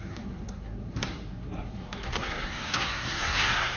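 Exterior house door unlatched and swung open: a faint click, then a rushing swish that swells and fades over the last two seconds.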